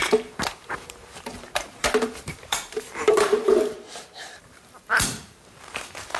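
Irregular knocks and clanks of juggled props, a champagne bottle and a metal frying pan among them, being caught and handled, some ringing briefly. Just before five seconds in comes a single sharp pop: a champagne cork popping out, the bottle spraying foam.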